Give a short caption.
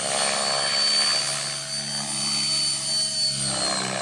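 Outrage Fusion 50 radio-controlled helicopter flying 3D aerobatics. Its rotors and power unit give a steady high whine, rising and falling in pitch and swelling and fading in loudness as it manoeuvres and passes.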